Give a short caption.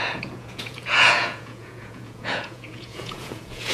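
A man breathing hard through an open mouth: hissing intakes and loud exhales.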